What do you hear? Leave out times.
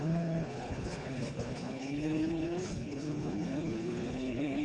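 Simson two-stroke race mopeds at full throttle. The nearby engine revs hard, its pitch climbing and dropping repeatedly through the gears, with other two-strokes in the pack running close by.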